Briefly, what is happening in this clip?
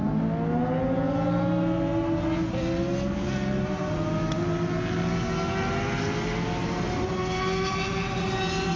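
Track-day car engines revving hard and climbing through the gears, the pitch rising and dropping back at each upshift.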